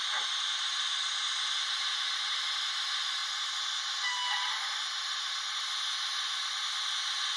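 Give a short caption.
Steam-locomotive sound from the Howes sound decoder in a Dapol Terrier model tank engine, playing through its small speaker.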